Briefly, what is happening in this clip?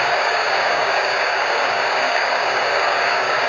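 Capybara chewing and gnawing a young bamboo stalk, over a steady rushing background noise that is the loudest thing heard.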